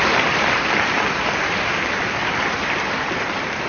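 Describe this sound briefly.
Audience applauding in a hall, breaking out all at once and holding steady.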